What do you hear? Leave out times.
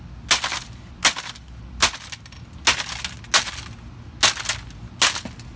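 Claw hammer striking the plastic base of a stripped Toshiba laptop lying on concrete: a few scattered knocks and rattles.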